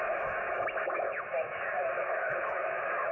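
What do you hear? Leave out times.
An Icom IC-706MKII transceiver's speaker plays the 40 m band in lower sideband while the tuning dial is turned. Under steady band hiss, single-sideband voices slide up and down in pitch as the dial sweeps past them.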